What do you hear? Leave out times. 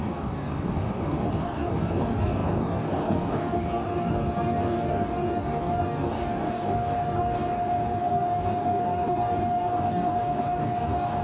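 Scania L94UB Wright Solar bus heard from inside the passenger saloon while on the move: steady engine and road noise with a high drivetrain whine.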